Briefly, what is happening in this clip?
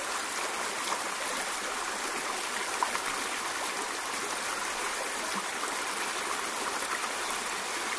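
Running water rushing steadily, as from a waterfall: an even, unbroken hiss with little deep rumble.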